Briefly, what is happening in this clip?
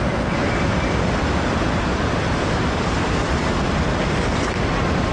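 Steady outdoor hiss and rumble, mostly wind on the microphone.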